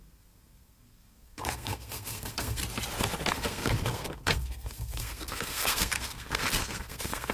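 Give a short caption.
Paper rustling and crinkling with small sharp knocks as a paper-wrapped packet is handled in a box.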